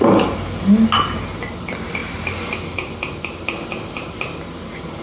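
A glass knocks on a wooden table just after the start, then sake is poured from its bottle into the small glass, glugging faintly at about four glugs a second for a few seconds.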